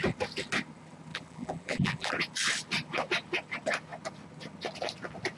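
Kittens at play: scattered light taps and scratches of paws and claws on blankets and carpet, with a soft thump about one and a half seconds in and a brief rustle of fabric just before three seconds.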